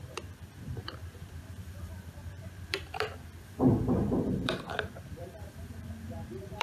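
A metal spoon clinking against a ceramic coffee cup while stirring and lifting thick creamy coffee: about five sharp clinks, two close together about two and a half seconds in, two more about four and a half seconds in and one near the end, with a softer scrape between them.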